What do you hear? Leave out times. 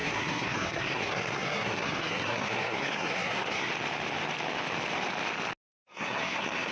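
Heavy rain falling steadily, an even hiss of rain on wet ground and water.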